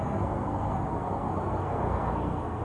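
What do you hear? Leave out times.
Wind rumble and engine and road noise from a moving motorcycle.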